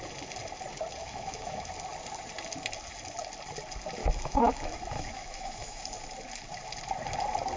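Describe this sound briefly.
Muffled underwater noise through a camera's waterproof housing.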